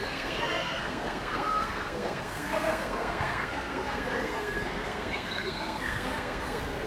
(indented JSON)
{
  "title": "Ottignies-Louvain-la-Neuve, Belgique - Bois des Rêves swimming pool",
  "date": "2016-07-10 14:00:00",
  "description": "The Bois des Rêves swimming pool on a very busy sunday afternoon. It's full of people. Recorded with the wind in the woods.",
  "latitude": "50.66",
  "longitude": "4.58",
  "altitude": "70",
  "timezone": "Europe/Brussels"
}